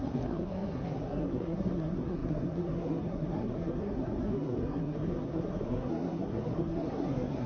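Jet airliner cabin noise in flight, heard at a window seat beside a wing-mounted turbofan engine: a steady, deep rush of engine and airflow that does not change.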